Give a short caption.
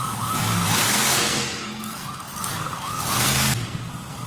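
Monster truck engine running hard at high revs. It drops off the throttle several times and revs back up, its pitch sliding up and down as it revs.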